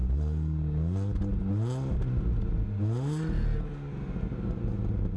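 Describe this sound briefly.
Exhaust of a 2008 MINI Cooper S Convertible's supercharged four-cylinder engine, heard at the twin tailpipes, blipped several times with the revs rising and falling back.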